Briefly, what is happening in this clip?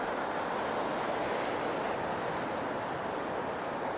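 Ocean surf washing in steadily on a beach: a continuous, even rushing noise with no single wave standing out.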